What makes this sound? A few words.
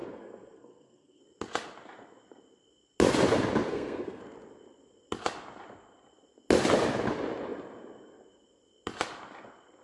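fireworks cake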